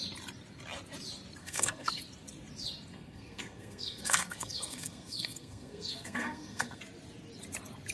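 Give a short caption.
Water dripping and splashing in a bowl as cauliflower florets are washed and broken apart by hand, with small snaps of stems. A scatter of short drips and clicks, a few louder splashes among them.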